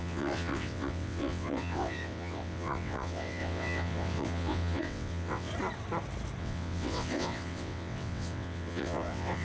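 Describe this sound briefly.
A flock of domestic ducks feeding with their bills in a tub: a dense, irregular patter of clicks, snaps and dabbling, mixed with low duck calls.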